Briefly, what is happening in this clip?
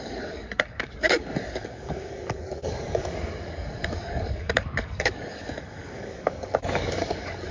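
Skateboard wheels rolling over rough concrete, with sharp clacks of the deck and trucks striking the ground several times.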